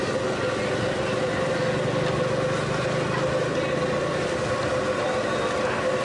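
Steady mechanical hum over a general background of noise, with no break or sudden sound.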